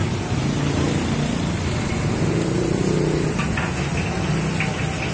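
Steady road traffic noise, with the low hum of a vehicle engine passing, slightly stronger a little past the middle.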